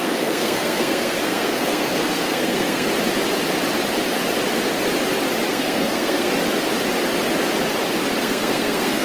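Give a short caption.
Steady rushing of a fast-flowing river swollen with snowmelt, its white water churning.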